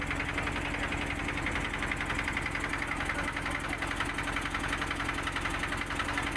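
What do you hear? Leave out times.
Motorboat engine running steadily at an even pitch, with a constant low hum.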